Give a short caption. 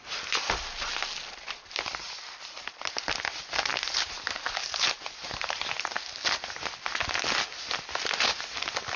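A white paper shipping envelope being torn open and crinkled by hand.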